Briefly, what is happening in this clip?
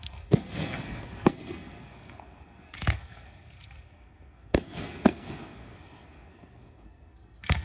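Aerial firework shells bursting overhead: about fifteen sharp bangs at uneven intervals, some in quick pairs.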